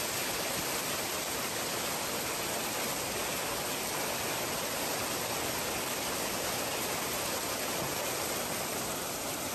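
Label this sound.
rain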